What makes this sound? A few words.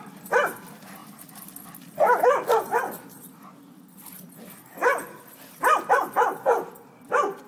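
dog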